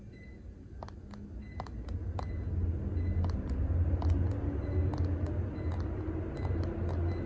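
Plastic buttons of a Hitachi air-conditioner remote control clicking about once a second as they are pressed one after another, stepping the off-timer up hour by hour. A low rumble builds up underneath from about one and a half seconds in.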